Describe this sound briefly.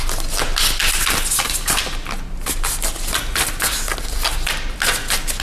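A deck of tarot cards being shuffled by hand: a long, irregular run of quick card flicks and slaps as cards drop from one hand onto the pack in the other.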